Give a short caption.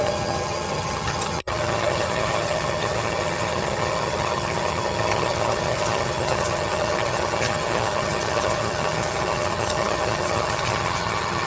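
Electric hand mixer running steadily, its beaters whipping egg whites with sugar into meringue in a glass measuring cup.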